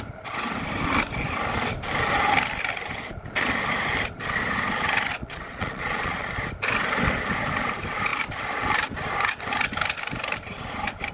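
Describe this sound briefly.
Turning tool cutting into a spinning wooden spindle on a wood lathe: a rough scraping, rasping sound that surges and breaks off again and again as the tool is pressed into the wood and eased off.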